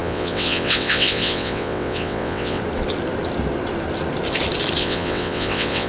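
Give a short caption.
Kelp noodles in mala broth being stirred and lifted with wooden chopsticks close to a microphone.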